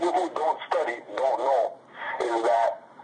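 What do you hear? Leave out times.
Speech: a person talking at length in phrases with short pauses.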